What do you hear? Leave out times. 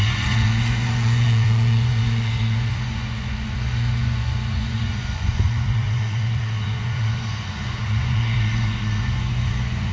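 Claas tractor's diesel engine running steadily under load while pulling a trailed mower through grass: a continuous low drone.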